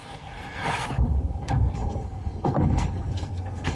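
A few hollow knocks and thumps on a floating wooden log dock, as of footsteps and gear moving on it, over a low rumble of wind on the microphone; the loudest knock comes near the end. The chainsaw is not running.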